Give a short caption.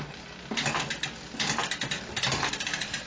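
Mountain bike drivetrain spinning in a repair stand: a MicroShift Advent X 1x10 rear derailleur shifting through the gears as the chain runs over the cassette, with the rear wheel's ratchet buzzing.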